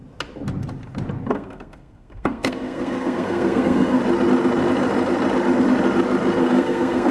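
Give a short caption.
A few clicks and knocks.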